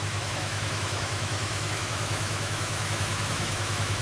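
Strong current rushing and churning through a canal sluice gate, a loud steady rush of water, over the low, steady, finely pulsing hum of an engine.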